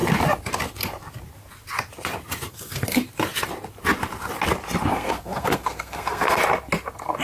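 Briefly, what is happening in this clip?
Cardboard packaging rustling and scraping as a gaming headset is worked out of its folded paper insert.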